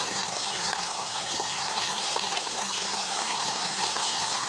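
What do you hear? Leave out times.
Water running steadily, an even rushing and trickling.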